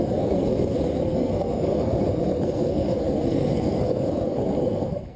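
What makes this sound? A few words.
balloon burner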